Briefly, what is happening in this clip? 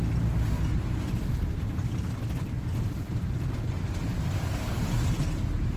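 Interior sound of a Plaxton Beaver 2 minibus on the move: the diesel engine drones steadily under load.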